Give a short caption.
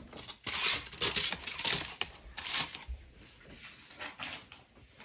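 A Pomeranian scratching and pawing at styrofoam packing and the cardboard box it stands in.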